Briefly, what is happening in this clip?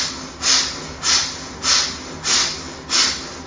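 Kapalabhati pranayama breathing.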